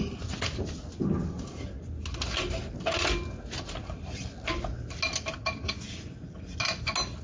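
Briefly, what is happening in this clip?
A steel clutch pressure plate being fitted onto an engine's flywheel over a clutch disc: irregular metal clinks and light knocks as the parts touch and are shifted into place.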